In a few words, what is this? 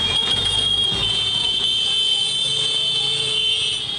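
vehicle horn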